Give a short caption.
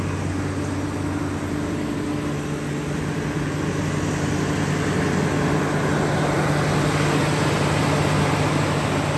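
Komatsu PC360-10 excavator's six-cylinder diesel engine idling steadily, its hum swelling and fading, with a few sharp clicks.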